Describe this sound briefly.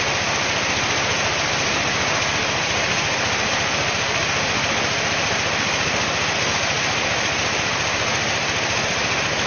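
Steady hiss of a high-pressure sprayer jet striking the coop's wet slatted floor and walls, with the low hum of the petrol-engine sprayer pump underneath.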